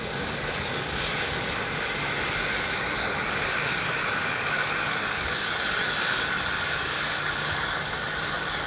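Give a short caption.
Radio-controlled scale model Alouette II helicopter hovering low, its engine giving a steady high whine over the noise of its spinning rotors.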